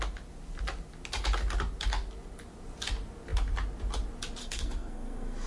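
Computer keyboard being typed on: irregular, separate keystroke clicks, some in quick pairs and runs.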